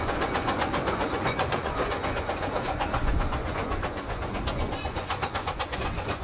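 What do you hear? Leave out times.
Narrow-gauge 0-4-2T steam tank locomotive hissing loudly as steam escapes at its cylinders while it stands and starts off.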